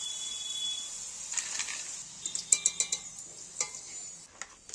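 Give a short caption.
Potato sticks deep-frying in hot oil in a metal kadai, a steady high sizzle, with a metal spatula scraping and knocking against the pan as they are stirred. Later the sizzle fades and a wire strainer basket clinks and scrapes as the fries are lifted out and tipped onto a plate.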